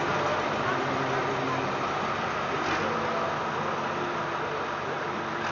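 Diesel tractor engines idling steadily, mixed with the talk of a crowd of men.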